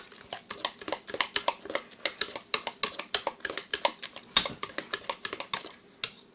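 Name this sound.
mixing bowl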